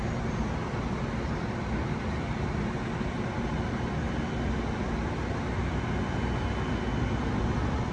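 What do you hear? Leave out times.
Steady rumble of vehicles running.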